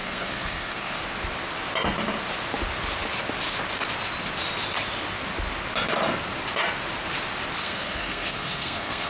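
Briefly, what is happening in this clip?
Insects buzzing in a steady, high continuous whine, over sharp clicks and clacks of kitchen scissors being handled and pulled apart.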